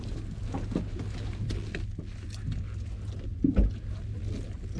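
Steady low hum of a fishing boat's engine, with scattered light knocks and one heavier thump just before four seconds in from work on a yellowtail lying on the wooden deck.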